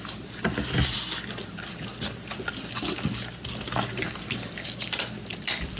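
People chewing and biting fried chicken, with faint, scattered short crunches and mouth clicks at irregular intervals.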